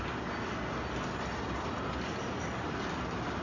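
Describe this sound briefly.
Steady running noise of a carousel ride in motion, with a faint low hum that comes and goes.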